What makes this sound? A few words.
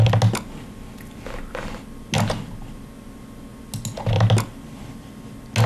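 computer mouse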